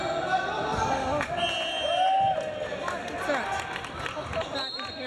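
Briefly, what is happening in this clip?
A volleyball being struck and bouncing during a rally in a school gym, several sharp hits echoing in the large hall, with players' calls and spectators' voices throughout.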